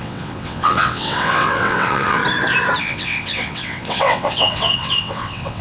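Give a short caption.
Chickens clucking in the background.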